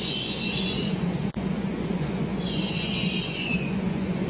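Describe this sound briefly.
Electric subway train running.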